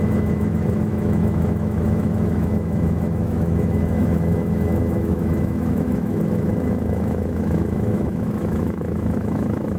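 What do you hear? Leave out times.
Helicopter engine and rotor running steadily, heard from inside the cabin, with a low drone and a thin high whine, as the helicopter lifts off.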